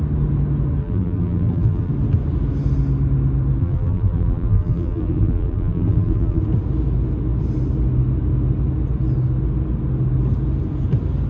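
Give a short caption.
A car driving on a wet road, heard from inside the cabin: a steady low rumble of engine and tyres.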